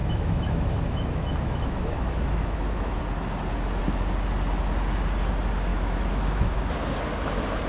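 Pickup truck with a camper rolling slowly along a gravel track, with a steady low engine and tyre rumble. About six and a half seconds in this gives way to the rushing of a fast snowmelt creek.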